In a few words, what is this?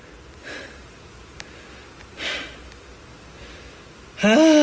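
breathing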